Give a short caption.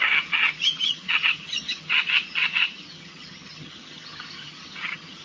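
Frogs croaking in a reed-bed marsh, calling in runs of short, rapid rasping notes. The runs come in bursts with a short lull in between.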